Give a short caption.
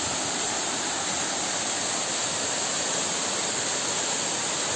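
Small waterfall spilling down a rock face.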